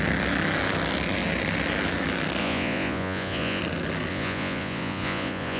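A pack of Bandolero race cars running at racing speed on the oval, their small engines blending into one steady, loud drone.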